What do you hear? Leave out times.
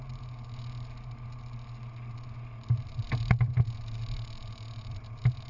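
Vehicle engine running steadily while driving on a sandy track.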